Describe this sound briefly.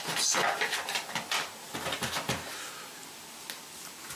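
Cardboard game cards being drawn from a pile and laid down on a game board by hand.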